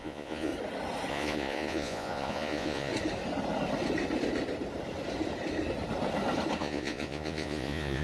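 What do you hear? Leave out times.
Metra push-pull express train running through the station at speed without stopping.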